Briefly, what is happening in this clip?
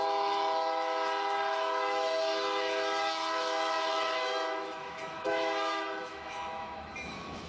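A diesel locomotive's multi-chime air horn blowing a series of long blasts, with one short blast in between, as a freight train approaches a grade crossing and passes close by. The warning bell at the crossing is ringing underneath the horn.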